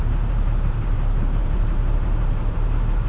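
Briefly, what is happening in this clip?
A heavy motor running steadily: a constant low drone.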